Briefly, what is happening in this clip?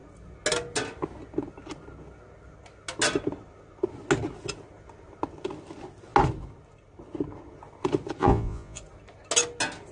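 Pliers pulling old nails from inside a leather shoe.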